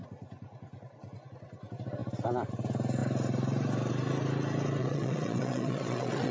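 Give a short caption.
Motorcycle engine running steadily on the move.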